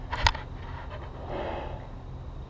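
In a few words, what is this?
background noise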